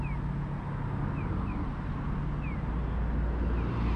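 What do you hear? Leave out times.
Street traffic: a steady low rumble of car engines and tyres, with several cars passing.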